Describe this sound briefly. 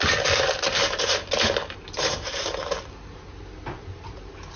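Spoon stirring toasted granola in a parchment-lined air fryer basket: dry, crunchy clusters scraping and crackling against the paper liner.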